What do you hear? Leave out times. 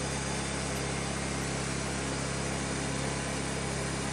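Wood-Mizer LT50 Wide bandsaw mill running steadily, its engine humming while the band blade saws through a red oak log as the saw head travels along it.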